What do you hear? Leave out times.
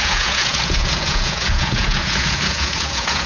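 LEGO Power Functions remote-control passenger train (set 60051) running round a small loop of plastic track.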